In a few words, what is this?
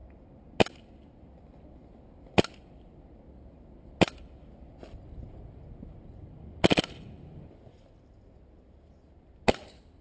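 airsoft gun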